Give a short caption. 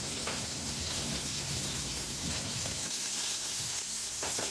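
Hare fillets sizzling steadily in a hot frying pan as they are seared.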